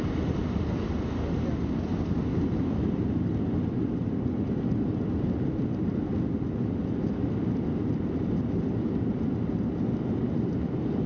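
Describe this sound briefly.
Cabin noise of an Airbus A319-112 on its landing rollout, ground spoilers raised: a loud, steady rumble of the wheels and the CFM56 engines.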